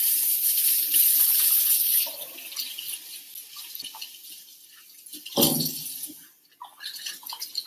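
Kitchen sink tap running at full flow for about two and a half seconds, then splashing more softly as hands are washed under it. A short thump about five and a half seconds in is the loudest moment, followed by a few small clatters near the end.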